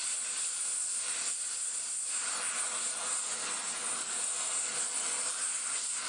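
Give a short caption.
Gas spray-welding torch flame hissing steadily while fusing a thin build-up of nickel weld onto a cast iron cylinder head.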